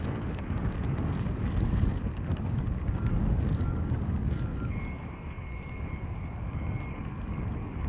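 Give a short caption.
DD14 rotary snowplow's diesel engines and snow blower running with a steady low rumble as it throws snow clear of the track.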